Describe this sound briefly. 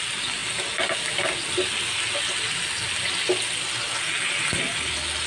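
Pork chops sizzling in a hot pan, with scattered light clicks of metal tongs.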